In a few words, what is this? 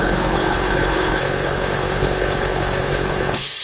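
air compressor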